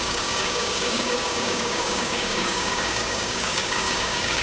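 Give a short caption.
Cordless drill boring holes in the metal of a snowplow truck's salt spreader hopper.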